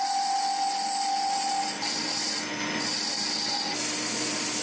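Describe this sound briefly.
Wood lathe running while tools cut a turned wooden screwdriver handle.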